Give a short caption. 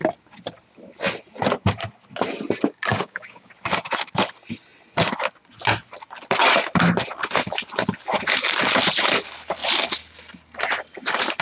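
Football trading-card box being opened by hand: irregular tearing, crinkling and scraping of cardboard and wrapping.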